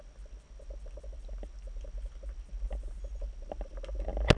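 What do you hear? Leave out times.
Underwater sound of a freediver's camera housed on a speargun: a steady low rumble of water moving past, with scattered clicks and crackles.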